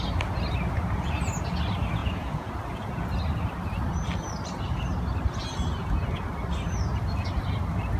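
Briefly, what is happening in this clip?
A flock of American robins calling: many short, thin, high calls scattered and overlapping throughout, over a steady low rumble.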